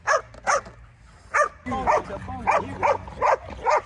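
A Rottweiler barking repeatedly, about ten short barks, coming faster from about one and a half seconds in. It is barking eagerly at a balloon held up in front of it.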